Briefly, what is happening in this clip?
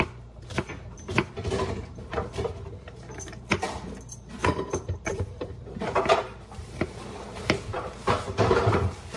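Kitchen knife dicing a red bell pepper on a wooden cutting board.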